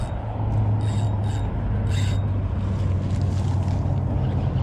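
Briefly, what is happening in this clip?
A steady low engine hum.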